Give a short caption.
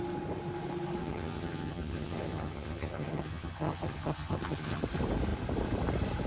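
Diesel engine of a Hangcha CPCD35HB 3.5-tonne forklift running steadily as the forklift drives.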